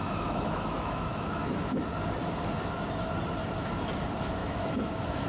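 Singapore MRT train running at steady speed, heard inside the car: a constant rumble with a faint steady whine, and two short knocks about three seconds apart.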